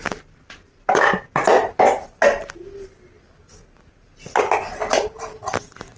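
Hand squeezing and mixing ground dal paste with sliced onions in a steel bowl: short noisy strokes in two groups, one about half a second in and another near the end, with a quiet pause between.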